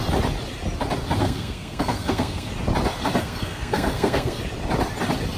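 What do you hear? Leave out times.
Container wagons of a long freight train rolling past at speed.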